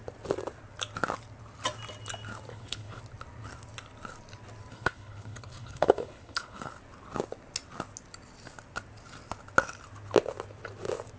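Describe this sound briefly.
Close-miked biting and chewing of shards of a fired clay pot (matka).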